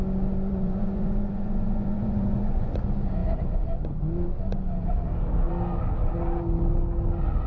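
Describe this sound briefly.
Renault Sandero RS's 2.0-litre four-cylinder engine heard from inside the cabin, pulling hard on track.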